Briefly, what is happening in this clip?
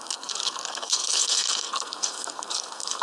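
Small birds feeding at a mesh peanut feeder: irregular pecking clicks and scrabbling at the net, with short rustling bursts from wings and feet.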